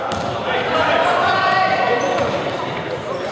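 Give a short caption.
Futsal match in a sports hall: players shouting to each other, echoing off the hall's walls, with the thuds of the ball being kicked and bouncing on the wooden floor.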